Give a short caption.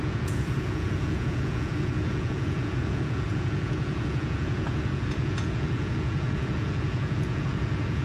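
Steady low machine hum from running workshop equipment, with a few faint light clicks of stainless steel sheets being handled.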